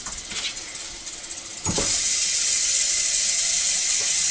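A click about two seconds in, then water running steadily from a tap, filling a water bottle.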